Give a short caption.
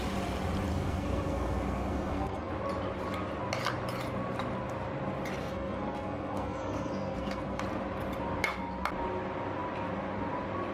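Hot oil ladled onto raw sambal matah in a stainless steel bowl, sizzling in two bursts.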